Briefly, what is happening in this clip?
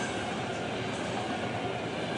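Passenger train coaches running past at speed: a steady loud rush and rumble of wheels on rails, with a few short high squeals.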